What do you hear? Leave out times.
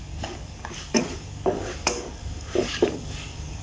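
A utensil stirring saucy chicken pieces frying in a pan.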